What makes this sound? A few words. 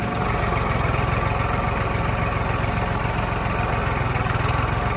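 tractor engine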